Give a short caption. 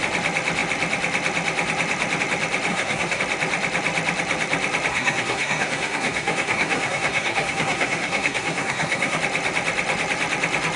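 Multi-needle embroidery machine stitching a freestanding lace design onto water-soluble stabilizer: a fast, even clatter of needle strokes that runs on without a break.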